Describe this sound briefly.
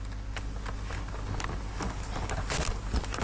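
Someone working at a computer.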